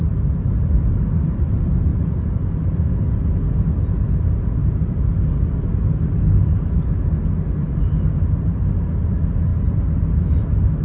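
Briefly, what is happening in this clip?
A car driving at steady speed: continuous low engine and road rumble with no change in pace.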